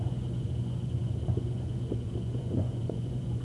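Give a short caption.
Old camcorder videotape soundtrack: a steady low hum and a thin, constant high whine.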